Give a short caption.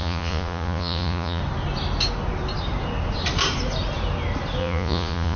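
Songbirds chirping in short, high, falling notes, over a steady low outdoor rumble.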